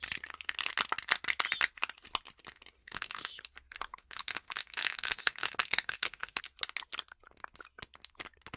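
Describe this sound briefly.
Adhesive tape handled and peeled close to the microphone: rapid, irregular sticky crackling, in louder stretches with short lulls.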